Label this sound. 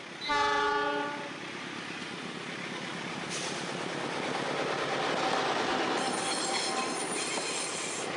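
train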